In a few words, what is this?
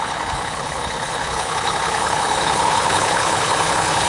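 truck engine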